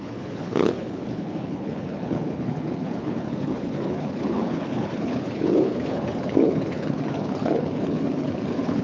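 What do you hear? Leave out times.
A long column of motorcycles, many of them cruisers, passing by at low speed with their engines running together in a steady din. Riders rev up in several bursts.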